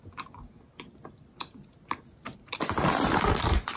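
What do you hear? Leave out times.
A packet of dried mango slices being handled: scattered small clicks and taps.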